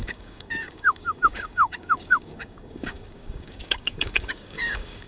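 Chukar partridge calling: a rapid run of short, falling chuck notes, about four a second for some three seconds, then a few higher notes near the end. Footsteps crunch on loose stones.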